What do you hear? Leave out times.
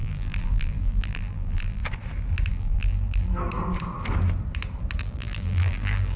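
Daiwa Tatula SV baitcasting reel clicking as it is handled and its controls are worked.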